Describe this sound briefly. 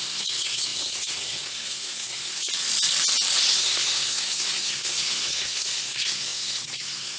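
Whole pot fish shallow-frying in hot oil in a pan: a continuous high sizzle.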